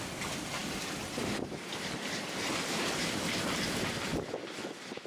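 Strong storm wind buffeting the microphone over rough, choppy sea water. The heavy low rumble of the gusts drops away suddenly about four and a half seconds in, leaving lighter wind and water noise.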